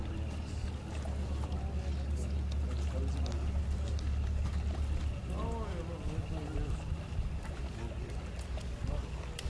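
A low, steady engine rumble that falls away about five seconds in, under the voices of people talking nearby.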